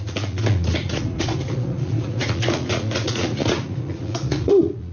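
A tarot deck being shuffled by hand: a dense, irregular run of small card clicks and slaps, with a short louder sound about four and a half seconds in.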